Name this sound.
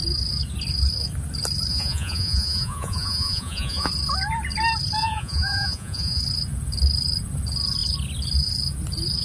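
insect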